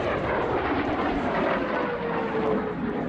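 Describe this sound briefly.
MiG-17 fighter jet's turbojet in afterburner, passing overhead.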